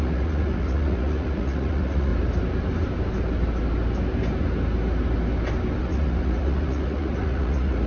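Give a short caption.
Route bus running, heard from inside: a steady engine drone with road noise.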